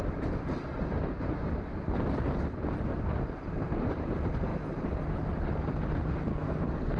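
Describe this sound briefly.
DR1A diesel multiple unit running along the line, heard through an open carriage window: a steady rumble of wheels on rail.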